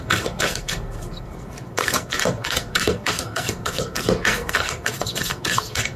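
A deck of large oracle cards shuffled by hand: a quick run of sharp card snaps, a short lull about half a second in, then a denser run of snaps.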